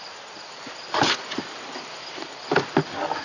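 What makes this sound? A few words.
perlite bag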